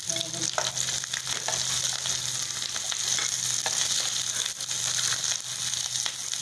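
Chopped onions sizzling as they sauté in hot oil in a nonstick kadai, stirred with a slotted spatula that now and then scrapes and taps against the pan.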